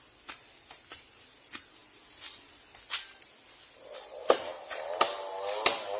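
Footsteps crunching through dry leaves and twigs, a run of sharp, irregular crackles that grow louder and closer together. A wavering pitched sound joins from about two-thirds of the way through.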